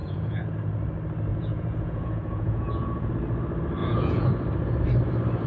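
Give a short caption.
Car driving: steady engine and road rumble.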